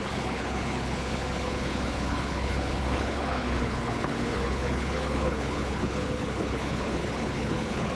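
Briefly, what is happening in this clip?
Steady engine hum and traffic noise, with several held tones over a constant rush and no break.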